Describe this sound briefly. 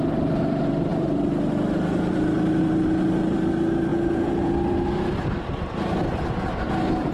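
Birel N35 rental go-kart's engine running hard through laps, heard from on board, its pitch rising and falling again and again as it speeds up and slows for corners, over a steady low rumble.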